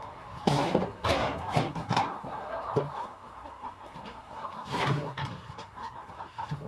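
Hens clucking, with several louder short bursts of handling noise from a wooden box and its lid.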